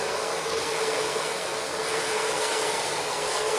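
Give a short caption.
Airbus A330-900neo's Rolls-Royce Trent 7000 turbofans running at taxi idle as the airliner rolls past, a steady whine over a low hum.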